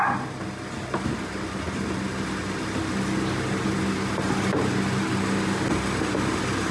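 Light plastic clicks and taps as thin plastic divider panels are slotted into a clear multi-compartment plastic dry-food dispenser: a few scattered clicks, the sharpest just before the five-second mark, over a steady low hum.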